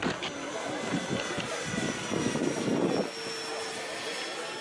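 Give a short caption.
Electric ducted fan of a radio-controlled scale airliner jet whining as it flies past, the whine sliding slowly down in pitch.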